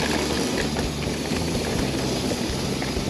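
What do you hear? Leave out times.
Wind rushing over the camera microphone and tyres rolling on a dirt trail as a mountain bike descends at speed, with a few light clicks and knocks from the bike.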